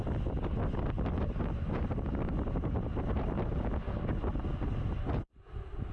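Heavy wind buffeting on the microphone of a camera riding on a moving bicycle, a loud rumble that breaks off abruptly about five seconds in and comes back a little softer.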